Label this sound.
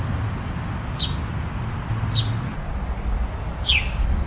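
bird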